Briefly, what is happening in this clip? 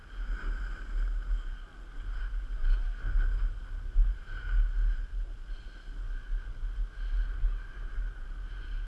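Wind rushing over a GoPro's microphone during a fast run down a ski slope: a continuous low rumble with hiss, swelling in louder gusts a few times, mixed with the scrape of snow under the rider.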